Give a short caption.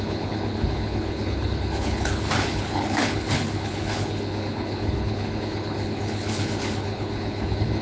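A steady mechanical hum with occasional sharp knocks and rustles of plastic-wrapped soda bottles being handled on a tiled floor.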